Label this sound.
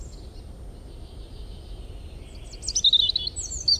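bird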